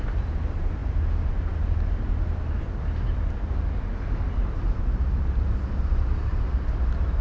islands tail, Mitte, Berlin, Germany - time map
... on the hull of the ship
Sonopoetic paths Berlin